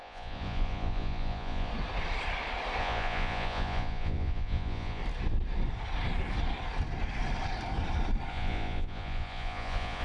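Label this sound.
steam train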